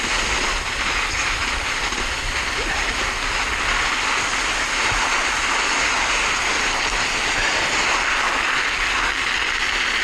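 Wind rushing over a chin-mounted action camera's microphone, mixed with mountain bike tyres rolling over sand and loose rock on a downhill run. A few sharp clicks and rattles come near the end.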